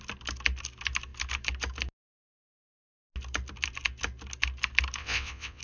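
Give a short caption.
Rapid typing on a computer keyboard, dense quick key clicks over a low steady hum.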